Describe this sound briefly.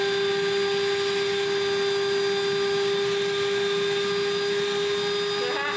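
Canister vacuum cleaner running with its hose nozzle pressed on the valve of a vacuum storage bag, sucking the air out of the bag of bedding.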